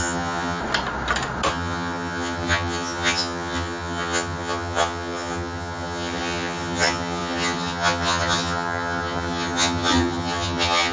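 Irregular light clicks and taps of fingers handling a camcorder's main circuit board and unclipping its ribbon-cable connectors, a few scattered snaps at a time.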